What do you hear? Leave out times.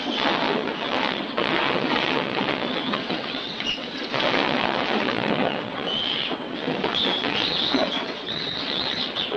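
Continuous rustling and clattering at wire-mesh mink cages as they are handled and opened.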